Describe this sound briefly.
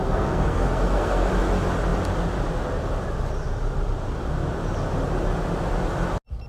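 Motorcycle engine running steadily with road noise from tyres on a wet road, inside a rock-cut tunnel.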